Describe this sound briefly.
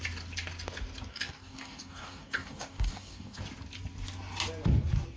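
A pet pig eating a butternut squash: a run of crunching, smacking chews.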